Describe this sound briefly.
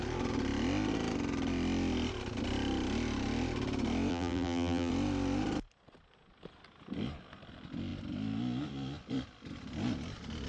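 Beta enduro motorcycle engine running under load, its revs rising and falling as it works up a rocky climb.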